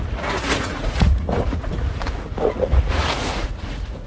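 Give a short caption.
Rustling of packaging as a cloth dust bag and its wrapping are handled: several noisy swishes.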